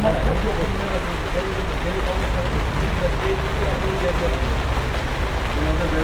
berlin, sanderstraße: hinter imbiss, unter sonnenschirm - the city, the country & me: under sunshade of a fried chicken takeaway
people talking in front of fried chicken takeaway, busy staff, it begins to rain
the city, the country & me: july 19, 2012
99 facets of rain
contribution for world listening day